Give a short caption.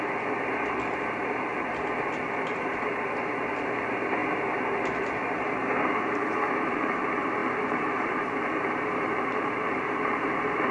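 Steady hiss and static from a Kenwood TS-950SDX HF receiver on an open 11.330 MHz upper-sideband aeronautical channel with nobody transmitting.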